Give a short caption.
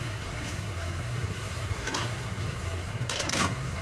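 Plastic turner knocking and scraping against a nonstick frying pan as fried tofu cubes and green onions are tossed in sauce.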